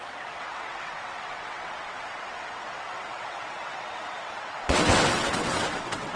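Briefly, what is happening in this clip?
A steady background hiss.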